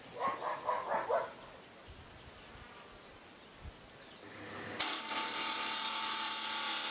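Wood lathe turning, a gouge cutting into the spinning wood: a loud scraping hiss with a steady whine under it, starting suddenly about four and a half seconds in and stopping just before the end.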